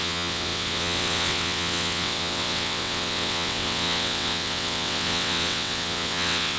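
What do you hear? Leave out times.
Car-wash spray wand rinsing a fabric convertible top: a steady hiss of water spray hitting the canvas.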